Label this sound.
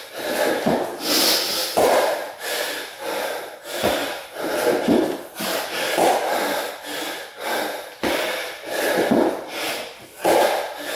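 breathing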